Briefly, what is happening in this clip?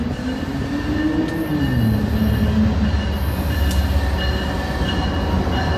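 Approaching BNSF freight train's diesel locomotive horn.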